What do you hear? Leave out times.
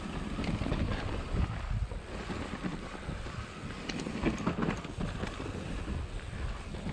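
Mountain bike descending a loose dirt forest trail: continuous tyre rumble and wind noise on the microphone, with frequent knocks and rattles from the bike over bumps.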